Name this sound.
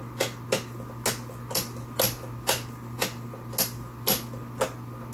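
sewing machine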